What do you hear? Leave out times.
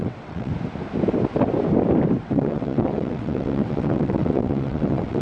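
Wind buffeting the camcorder microphone: a fluctuating, rumbling rush with sudden brief drops.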